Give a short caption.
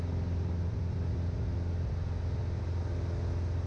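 Piper Warrior II's four-cylinder Lycoming engine and propeller droning steadily in cruise-like flight, heard inside the small cabin as a loud, even low hum with a few steady overtones.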